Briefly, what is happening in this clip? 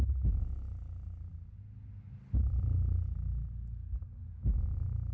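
JBL 1200-watt subwoofer playing loud, deep bass in hard pulses, driven hard by a Class D amplifier under a torture test.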